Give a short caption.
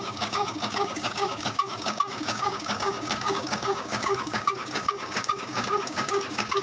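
Old horizontal stationary diesel engine with a large flywheel running under way, with a steady, quick, regular beat.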